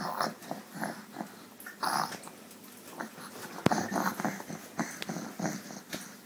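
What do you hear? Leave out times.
A baby's breathy grunts and huffs while eating from a spoon, in short irregular bursts.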